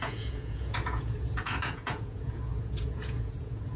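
Silicone spatula stirring sauce in a small stainless steel saucepan, with a few faint taps and scrapes against the pan over a low steady hum.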